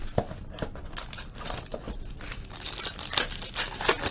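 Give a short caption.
Foil and plastic wrapping of a trading-card pack being torn open and crumpled by hand.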